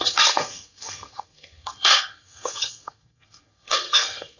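Metal spoon stirring and scraping against a bowl while tossing boiled cauliflower florets in cornflour and spices: a few irregular scrapes and knocks, the sharpest about two seconds in.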